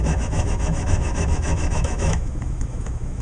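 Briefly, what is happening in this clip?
Small needle file rasping back and forth on a piece of brass held in a vise, filing out a narrow slot in quick, even strokes.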